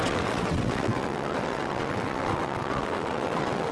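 Ocean surf washing onto a beach in a steady rush, with wind buffeting the microphone in a few low thumps about a second in.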